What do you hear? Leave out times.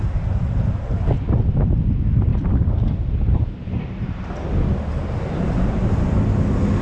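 City street traffic heard from a car driving slowly, with a heavy low rumble of wind on the microphone.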